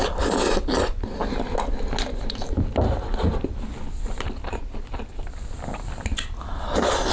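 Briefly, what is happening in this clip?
Close-miked chewing of tender boiled duck meat: many short wet clicks and smacks of the mouth.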